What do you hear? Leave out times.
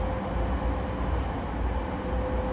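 Running sound of a JR East E231-series 0-number motor car (MoHa E230) with a Mitsubishi IGBT-VVVF inverter, heard inside the car at speed: a steady rumble of wheels on rail.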